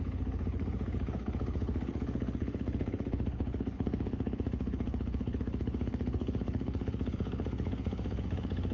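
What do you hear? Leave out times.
2021 Kawasaki KX450 motocross bike's single-cylinder four-stroke engine idling steadily after a cold start.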